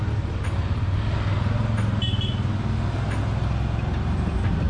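Road traffic passing close by with a steady engine rumble, and a short high beep about two seconds in.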